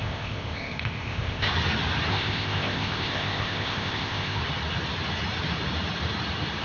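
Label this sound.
freight train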